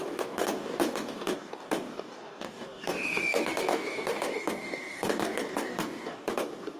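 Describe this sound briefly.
Fireworks display: rapid, irregular bangs of bursting shells.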